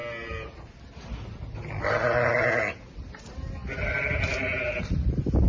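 Sheep bleating three times, with a louder burst of low rumbling noise near the end.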